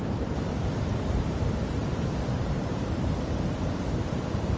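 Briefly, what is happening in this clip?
Snow-fed mountain stream rushing and cascading over boulders close by, a steady, unbroken rush of water.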